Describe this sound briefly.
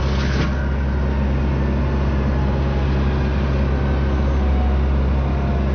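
John Deere 60G compact excavator's diesel engine running steadily and loud, driving a Baumalight hydraulic brush mulcher head.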